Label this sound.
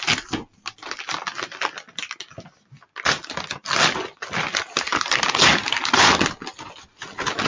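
paper bag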